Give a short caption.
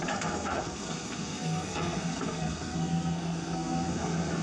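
Hydraulic pump of a radio-controlled CAT 336 model excavator running with a steady whine that grows louder and eases as the boom, arm and bucket work and the upper body swings. There are a few short knocks.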